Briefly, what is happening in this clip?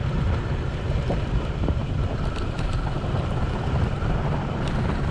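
Wind buffeting a handlebar-mounted camera's microphone, over the rumble of bicycle tyres rolling on a dirt road, with a few faint ticks and rattles.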